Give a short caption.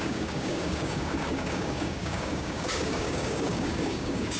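Loaded limestone slurry tank cars of a freight train rolling past close by: a steady loud rumble and clatter of steel wheels on the rails. High-pitched wheel squeals come and go several times.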